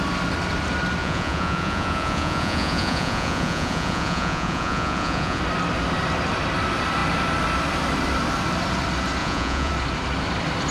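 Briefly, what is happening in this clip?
A line of big diesel farm tractors, JCB Fastracs among them, driving slowly past one after another with their engines running steadily. A thin steady whine sits over the engine rumble, and there is hiss from the tyres on the wet road.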